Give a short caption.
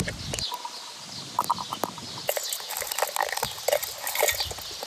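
Batoning.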